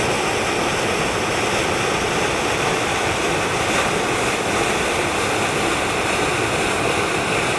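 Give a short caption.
Small waterfall and the river rapids below it: water rushing over rock in a steady, unbroken wash.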